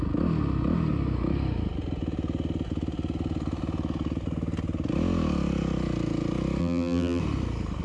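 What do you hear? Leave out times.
Dirt bike engine under riding.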